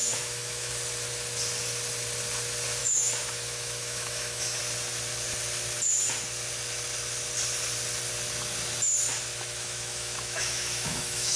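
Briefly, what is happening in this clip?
Vibratory bowl feeder with a polycast bowl running: a steady hum under the constant rattle of Torx-head screws moving through the bowl and up its track.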